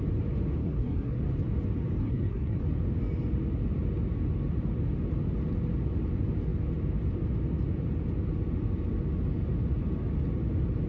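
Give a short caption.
Steady cabin noise inside an Airbus A320 on approach: a low rumble of the engines and rushing air, with a faint steady hum above it.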